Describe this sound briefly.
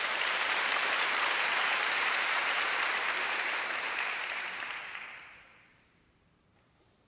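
Audience applauding.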